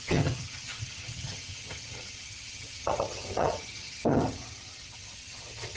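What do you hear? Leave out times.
Metal parts of a G80 locking differential carrier knocking and clinking against each other and the wooden workbench as the case is taken apart, a series of separate knocks over a steady hiss.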